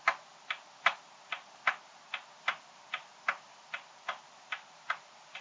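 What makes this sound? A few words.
clock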